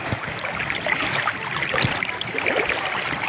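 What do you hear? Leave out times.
Swift river current rushing and splashing around people wading chest-deep across it, with irregular sloshes and splashes from their bodies pushing through the water.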